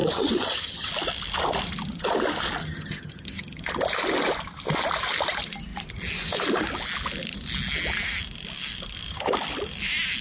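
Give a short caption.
Water sloshing and splashing against a small boat's hull in irregular bursts, over a faint steady low hum.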